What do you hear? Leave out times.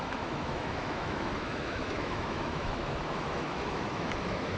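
Steady rushing of creek water.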